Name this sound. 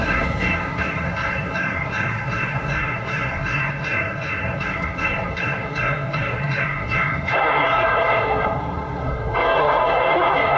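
train horn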